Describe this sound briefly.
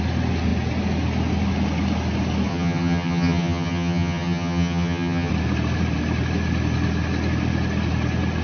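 Diesel engine of a 2.5-ton mini excavator running steadily at idle.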